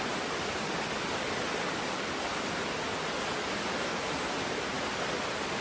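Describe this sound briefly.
Small waterfall plunging into a rocky pool.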